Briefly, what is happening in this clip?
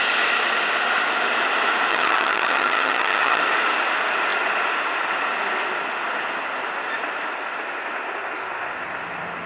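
Electric train running on a nearby track.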